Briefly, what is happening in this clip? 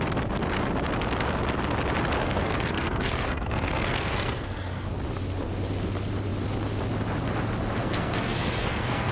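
Wind buffeting the microphone of a motor trike travelling at speed on an open road, with the trike's engine running steadily underneath.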